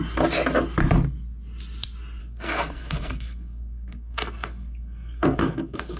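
Hands handling a LiPo battery pack and its packaging: bursts of rustling with several sharp knocks, the loudest about a second in and another about five and a half seconds in.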